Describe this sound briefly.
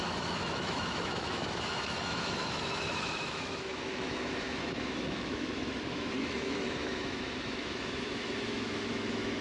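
Yamaha Ténéré 700's parallel-twin engine running as the motorcycle rides a gravel track, mixed with tyre and wind noise.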